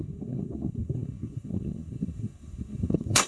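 Wind buffeting the microphone, then a single sharp rifle shot about three seconds in, from a bolt-action military rifle.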